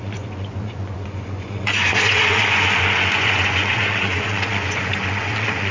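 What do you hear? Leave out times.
Chicken being worked by hand in a thick batter with small wet clicks and squelches, over a steady low hum.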